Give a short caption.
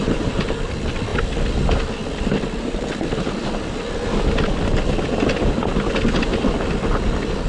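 An electric mountain bike ridden over rough, stony trail: wind rumbling on the microphone, tyres crunching and the bike rattling with many small knocks.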